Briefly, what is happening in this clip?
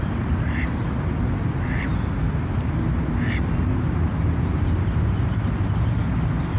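Mallards quacking: scattered short quacks.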